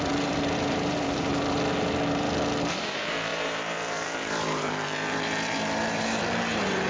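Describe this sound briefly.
Drag race cars running at full throttle down the strip, loud throughout.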